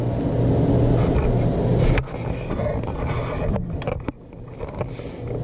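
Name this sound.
machine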